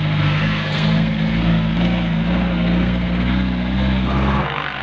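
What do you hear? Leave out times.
Vehicle engine running while driving, heard from inside the cab over road noise.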